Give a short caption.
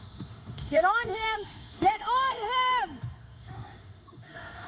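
Basketball game on a hardwood gym court.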